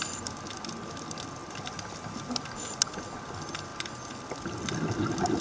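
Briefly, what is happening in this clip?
Scuba diver breathing through a regulator underwater.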